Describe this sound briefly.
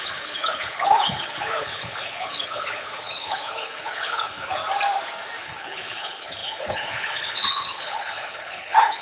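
Basketballs bouncing on a hardwood gym floor, with indistinct voices echoing around a large gym.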